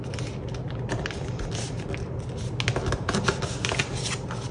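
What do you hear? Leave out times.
A sheet of paper rustling and crackling as it is folded and creased by hand, in many small, crisp crinkles. A low steady hum runs underneath.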